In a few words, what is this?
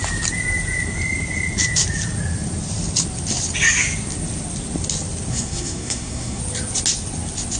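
kitchen blade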